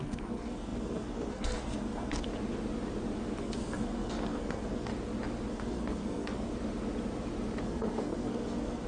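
Hand whisk beating crepe batter in a plastic bowl: soft wet stirring with scattered clicks and scrapes of the wires against the bowl, over a steady background hum.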